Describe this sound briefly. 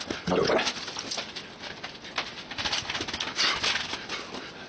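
Wet plaster cloth being dipped in a tray of water and smoothed by hand over foam: irregular wet rubbing and splashing.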